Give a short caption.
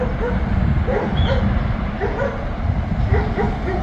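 A dog barking in a string of short yelps, over low wind rumble on the microphone.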